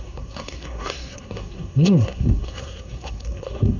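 A man chewing and biting food, with small wet clicks and crunches, and a short hummed vocal sound about two seconds in.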